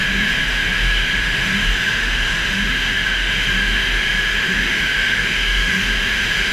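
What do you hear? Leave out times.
440 super stock racing snowmobile's two-stroke engine running hard at steady high revs, heard on board with steady wind rush.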